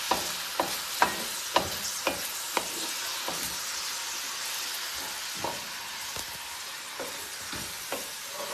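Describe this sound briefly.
Chopped onion and garlic sizzling in olive oil in a metal wok, with a steady hiss, while a wooden spoon stirs and knocks against the pan in irregular taps.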